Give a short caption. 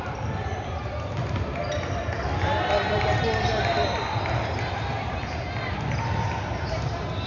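Indistinct chatter of players and spectators echoing around a gymnasium, with a basketball bouncing on the hardwood court.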